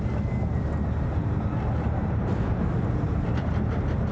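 Steady low mechanical rumble, like an engine running, with a hiss over it.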